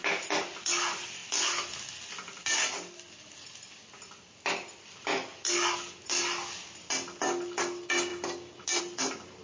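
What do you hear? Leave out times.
Drumstick leaves with moong dal and coconut stir-frying in a steel kadai.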